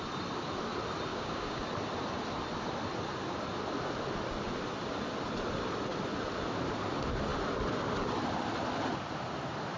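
River water rushing steadily, a constant hiss-like roar with no break. A somewhat louder rushing stretch lasts about two seconds past the middle and cuts off suddenly.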